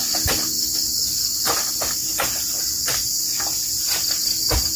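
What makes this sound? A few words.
insects, fruit bunches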